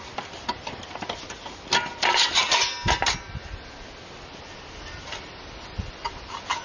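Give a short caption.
Sheet-metal side panels being handled and slotted onto a pop-up fire pit's metal top: repeated light metallic clicks, clanks and rattles in clusters.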